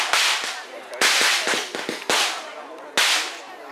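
A series of four sharp cracks about a second apart, each followed by a short hissing tail.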